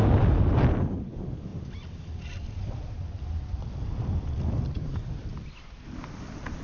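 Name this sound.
wind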